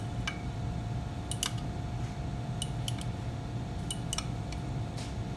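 Scattered light, irregular clicks and taps from a glass jar of sludge handled and tilted in gloved hands, over a steady electrical hum with a faint whine.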